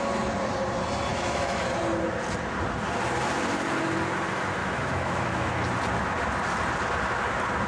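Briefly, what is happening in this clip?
Steady road traffic noise.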